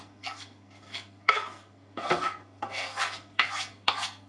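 Spoon scraping and knocking against a bowl as maida flour is tipped into the mixing bowl: a run of short scrapes, roughly two a second.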